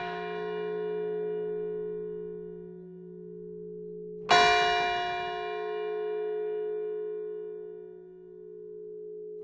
Rte de l'Église Saint-Martin, Montabard, France - Montabard - Église St-Martin
Montabard (Orne)
Église St-Martin
Le Glas
France métropolitaine, France, 22 September